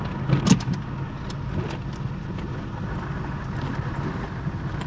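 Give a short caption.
Steady low hum of a car engine, heard from inside the cabin as the car rolls slowly forward.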